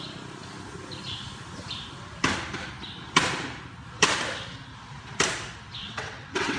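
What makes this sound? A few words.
bird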